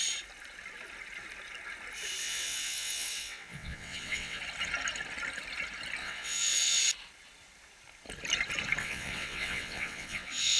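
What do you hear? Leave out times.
A scuba diver breathing underwater through a regulator.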